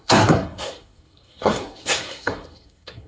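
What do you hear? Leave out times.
Scattered clunks and knocks of hand tools on metal in a van's engine bay, with a torque wrench and extension on the motor mount bolts.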